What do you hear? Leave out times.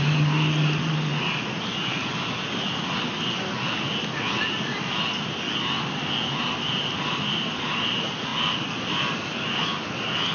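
Frogs calling in a steady chorus of repeated high, pulsing calls over the hiss of falling rain.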